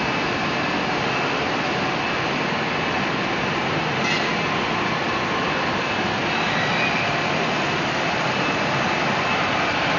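Steady running noise of machine tools in a die-and-mould workshop: an even mechanical hum and hiss with a couple of faint steady high tones, and one short click about four and a half seconds in.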